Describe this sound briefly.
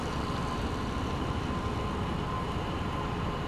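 Road traffic: cars and trucks passing on a highway.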